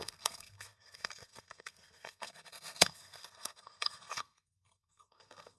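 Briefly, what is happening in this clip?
A cardboard soap box, Aroma Vital cream soap, being torn and pried open by hand: a dense run of crackling, rustling and clicking cardboard.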